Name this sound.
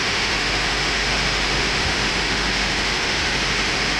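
room noise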